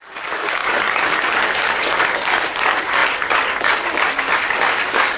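Audience applauding, a dense steady clapping that rises from silence just after the start.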